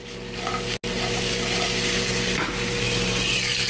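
Food frying in a pan on the stove: a steady sizzle from diced potatoes and then a searing steak. It cuts out briefly about a second in and gets louder and hissier near the end.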